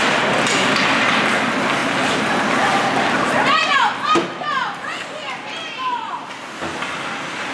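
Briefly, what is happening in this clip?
Ice hockey rink game noise: indistinct voices of spectators and players carrying through the arena, with skates scraping and sticks and puck clacking on the ice.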